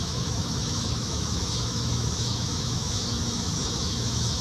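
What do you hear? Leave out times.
A swarm of honey bees buzzing steadily in the air around a tree, with a high, steady insect drone behind it.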